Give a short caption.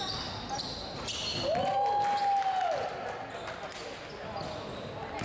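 Basketball game sounds in a large echoing hall: sneakers squeaking on the hardwood court and the ball bouncing, with players' voices.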